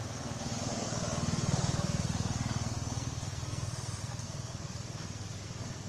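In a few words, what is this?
vehicle engine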